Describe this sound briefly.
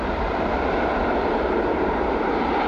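Airliner engines running loud and steady.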